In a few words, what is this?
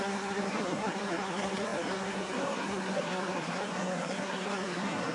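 truck engine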